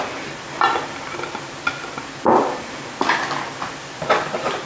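Light knocks and clicks of kitchenware being handled as savoiardi biscuits are taken from their plastic packaging tray: about eight separate small knocks, the loudest about two and a half seconds in.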